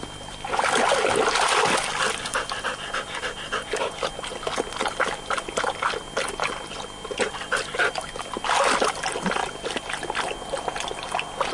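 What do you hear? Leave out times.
A pointer bitch panting hard and fast while standing in a shallow pond, with light splashing of water around her.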